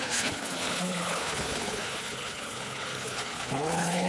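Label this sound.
car engine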